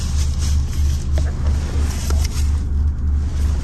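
Steady low rumble of a car's engine and road noise heard inside the cabin, with a few faint ticks.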